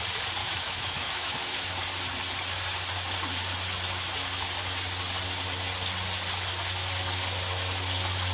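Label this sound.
water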